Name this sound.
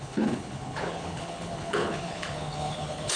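power drill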